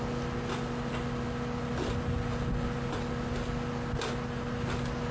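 Self-lighting charcoal briquettes being set into a tin coffee-can grill: scattered light knocks and clicks a second or so apart, the loudest about three and a half seconds in. A steady low hum runs underneath.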